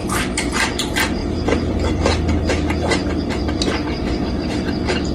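Close-up chewing of crisp raw radish: a run of irregular, crunchy clicks.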